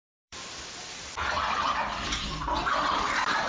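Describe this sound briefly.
A small puppy barking in short, irregular yaps. Before it come two short bursts of hiss where the clips change.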